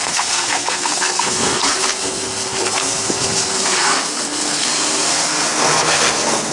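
Hand car wash: a wet sponge sloshing and scrubbing over the paintwork with water splashing and dripping, many small wet clicks, over a steady low hum that drops slightly in pitch about three and a half seconds in.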